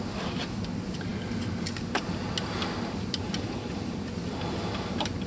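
Sharp metal clicks and taps, about six spread over a few seconds, as locking pliers (vise grips) are set and clamped onto the edge of the old crankshaft oil seal, over a steady low hum.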